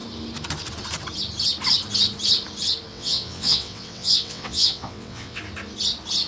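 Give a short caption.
Zucchini being grated on a stainless-steel box grater into a glass bowl.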